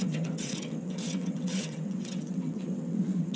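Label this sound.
ratchet wrench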